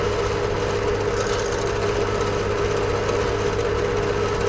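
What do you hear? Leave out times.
Pillar drill motor running with a steady hum while a miniature bit is fed slowly into a bone guitar nut.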